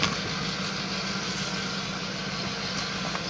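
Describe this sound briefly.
Steady low engine hum.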